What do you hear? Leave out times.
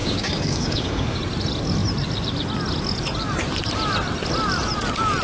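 Wild birds chirping.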